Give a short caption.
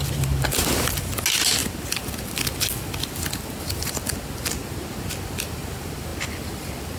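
Soft modelling clay being peeled and pressed out of flexible plastic molds.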